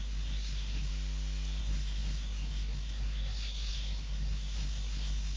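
Steady low electrical mains hum carried in the recording, with a brief click right at the start and a few faint scratches of a stylus writing.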